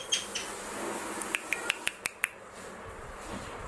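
Indian ringneck parakeet giving a few short, high chirps at the start, followed around the middle by about six sharp clicks in quick succession.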